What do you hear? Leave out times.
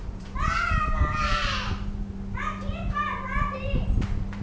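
Children's voices calling and chattering, high-pitched, in three short stretches, over a steady low hum.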